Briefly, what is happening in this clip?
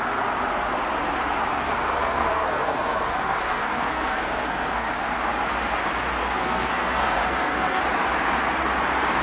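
Steady city road-traffic noise, cars going by on a nearby street.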